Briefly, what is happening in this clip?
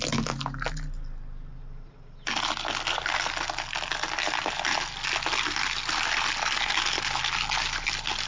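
A car tyre rolling over and crushing things on concrete: first a long crunch of a plastic bag packed with puffed corn snacks.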